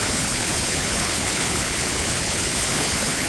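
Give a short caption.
A river waterfall, whitewater pouring over rocks: a loud, steady rush of water that never lets up.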